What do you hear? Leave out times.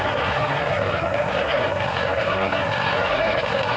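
Antique farm tractor engine running steadily under heavy load as it drags a weight-transfer pulling sled.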